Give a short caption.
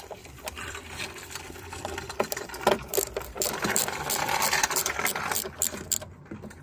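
Ratcheting screwdriver with a Torx T20 bit clicking in quick runs as screws are turned out of the plastic wheel-arch trim, with pauses between the runs.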